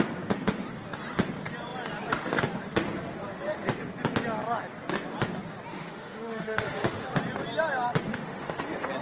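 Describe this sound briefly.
Fireworks going off in quick succession: a steady run of sharp bangs and crackles that keeps going throughout, with people's voices close by between the reports.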